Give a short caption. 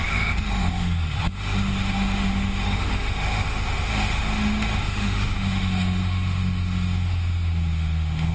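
Kawasaki ER6n's parallel-twin engine heard from onboard on a race track, rising and falling with the throttle and gear changes.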